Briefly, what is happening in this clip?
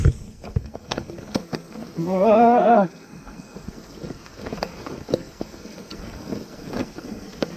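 Mountain bike ride on a trail.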